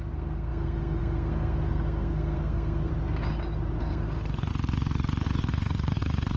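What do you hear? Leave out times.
Bobcat E26 mini excavator with a hydraulic breaker hammering on rock over the running engine.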